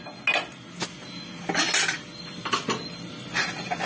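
Non-stick frying pan being set on a gas stove and shifted on its grate, with a series of sharp metal clanks and knocks. The loudest comes about two seconds in.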